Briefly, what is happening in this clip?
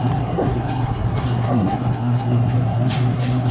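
Machinery running steadily with a low hum and light clattering.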